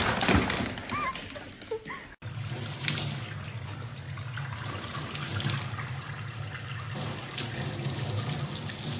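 Tap water running and splashing into a stainless-steel sink, a steady rush after a cut about two seconds in. Before the cut there is a louder noisy burst with a couple of brief squeaky glides.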